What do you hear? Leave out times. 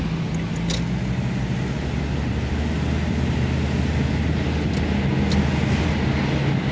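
Steady road and engine noise heard from inside a moving car.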